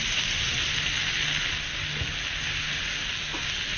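Raw minced meat, sliced onions and tofu sizzling steadily in hot oil in a frying pan, just after the meat has gone in.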